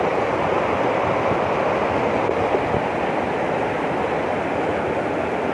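Steady rushing of a mountain stream over rocks, with one short sharp click about two seconds in.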